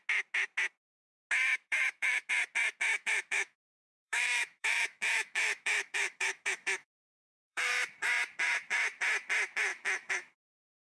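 Philippine duck (papa) quacking in rapid runs of about eight to ten quacks, about four a second, with short pauses between runs: a duck call played as a hunting lure to bring wild ducks down.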